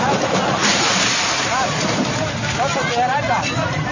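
Voices calling out over a constant loud rushing noise, with one sharp bang about a second in.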